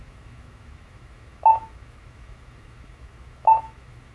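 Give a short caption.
Polara XAV2E-LED pedestrian push button station sounding its locator tone.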